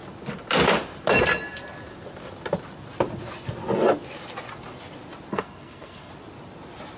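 Hard plastic cracks and knocks as the inner plastic trim panel of a VW Golf Mk5 tailgate is pulled free of its clips: two loud sharp cracks a little over half a second in, then lighter clicks and knocks.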